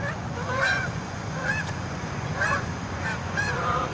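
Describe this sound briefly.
Flock of Canada geese honking in flight overhead.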